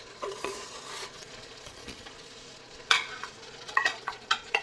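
Tomato wedges dropping into an electric pressure cooker's hot stainless inner pot and sizzling on browned ground beef. From about three seconds in, a wooden utensil stirs and knocks against the pot in quick sharp clicks and scrapes.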